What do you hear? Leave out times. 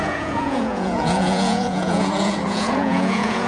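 Drift cars sliding: engines revving up and falling back again and again, over tire squeal and skidding.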